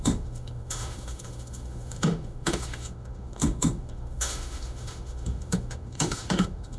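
A metal mesh skimmer clinks and scrapes against a metal pot as cooked nokedli dumplings are lifted out of their cooking water. The knocks come in small clusters of two or three, with water dripping and splashing from the skimmer in between.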